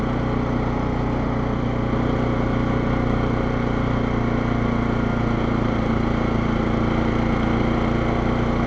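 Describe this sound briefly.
Murray riding lawn mower's engine running steadily at speed as the mower drives along, one even drone that holds its pitch.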